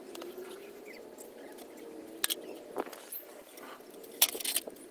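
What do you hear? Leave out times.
Scissors and pruning shears clicking and snipping while cutting fibrous bonsai roots: a few sharp clicks.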